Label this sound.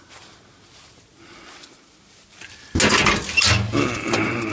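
toolbox door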